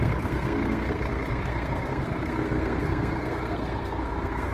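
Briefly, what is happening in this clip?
MAN TGX 18.440 tractor unit's six-cylinder diesel engine.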